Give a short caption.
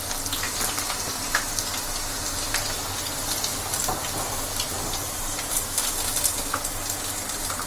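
Battered chicken pieces deep-frying in hot oil in an iron kadai.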